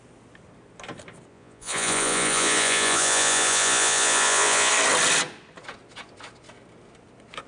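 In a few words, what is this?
power ratchet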